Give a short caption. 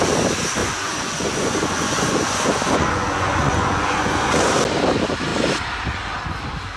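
Four turboprop engines of a USAF HC-130J running as it taxis: a steady low propeller drone under a high, even turbine whine.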